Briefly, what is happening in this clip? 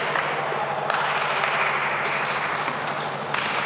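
Basketball game play.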